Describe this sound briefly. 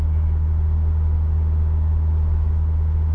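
Mitsubishi Lancer Evolution IX's turbocharged inline-four engine and road noise heard from inside the cabin while driving: a steady low drone.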